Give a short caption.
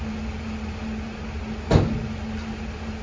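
A steady mechanical hum, with scattered clicks and knocks of metal parts on a truck-mounted snowplow frame being handled.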